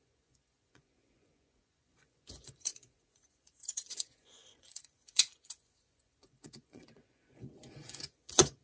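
Handling of a plastic rotary cutter and trimming glitter paper on a cutting mat: a string of sharp plastic clicks and clacks, a short scraping cut along the ruler near the end, and a loud clack right after it.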